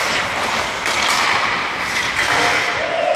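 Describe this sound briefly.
Ice hockey practice in an arena: skate blades scraping and hissing on the ice in repeated surges.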